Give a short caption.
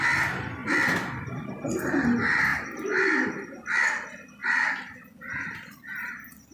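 Fancy pigeons cooing, low and wavering.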